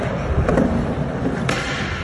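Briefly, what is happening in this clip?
Skateboard wheels rolling on a smooth concrete floor, with sharp clacks of the board.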